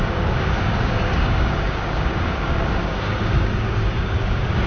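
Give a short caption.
Claas Arion 650 tractor's 6.8-litre six-cylinder diesel engine running steadily as it draws a Lemken five-furrow reversible plough across the field.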